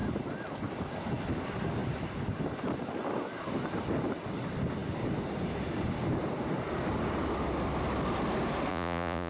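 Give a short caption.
InterCity 125 High Speed Train passing slowly with its Class 43 power cars' diesel engines at idle.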